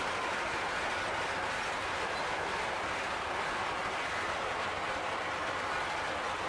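Vladimir T-25 tractor, with its air-cooled two-cylinder diesel, running steadily under load while pulling a 1.65 m Virax drum mower, heard from inside the cab. A loud, even engine and machinery noise.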